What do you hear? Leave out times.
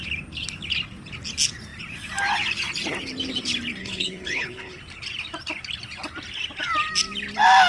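Birds chirping and squawking over and over, with a few low drawn-out sounds now and then.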